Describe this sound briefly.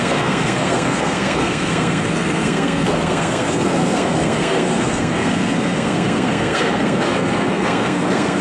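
Heritage passenger train running at speed: carriage wheels rumbling and clattering on the rails as a steady, loud noise. It is heard from an open carriage window, partly through a tunnel.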